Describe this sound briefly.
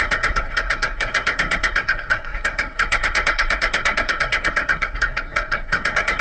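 Roller coaster chain lift hauling a train up the lift hill.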